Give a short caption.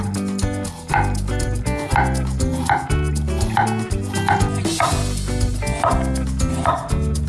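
A chef's knife slicing a carrot into rounds on an end-grain wooden cutting board.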